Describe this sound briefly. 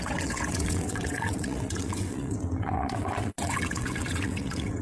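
Chopped spinach and potato being washed by hand in an aluminium pot of water: swishing and splashing, with water pouring and dripping back into the pot as handfuls of greens are lifted out.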